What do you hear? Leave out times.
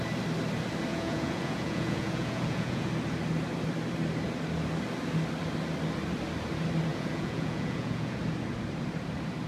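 Water-damage drying equipment, several air movers and dehumidifiers, running together: a steady rush of air with a low hum that swells and fades.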